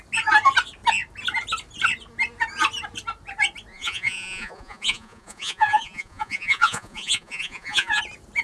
Soundscapes > Nature
Pintades Donzy Le National 2
A bunch of guinea fowls emitting their strange chuckles. Recorded at Donzy-Le-National, Bourgogne, France, may 2025 EM272 mics, mono-ish recording.
pintade, guinea-fowl, chuckle, farm